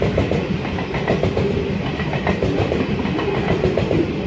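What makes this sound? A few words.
freight train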